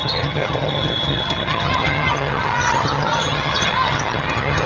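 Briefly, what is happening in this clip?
Indoor volleyball play on a sports court: sneakers squeaking and the ball being struck, over the steady chatter of a crowd in a large hall. High steady whistle tones sound several times.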